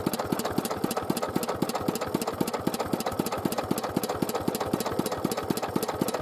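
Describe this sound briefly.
Kubota Universe KND6C stationary engine running steadily with a fast, even beat.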